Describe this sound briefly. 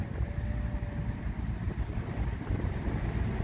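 Wind buffeting the microphone in a low, uneven rumble, opening with a brief loud knock as the recording starts.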